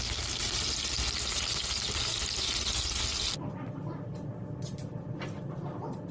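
Shrimp and portobello mushroom burger patties sizzling steadily in hot oil in a frying pan under a mesh splatter screen. The sizzle cuts off abruptly about three and a half seconds in. After that it is quiet apart from a few faint clicks as coleslaw is spread onto bread with forks.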